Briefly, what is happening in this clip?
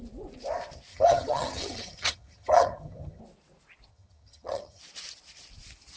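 Small dog barking in short, irregular bursts of one to three barks, over low rumbling noise on the microphone.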